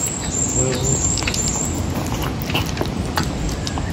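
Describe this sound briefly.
A cat chewing crunchy dry cat food from a bowl, with scattered crisp crunching clicks. A small bird chirps in two short runs of thin, very high notes in the background.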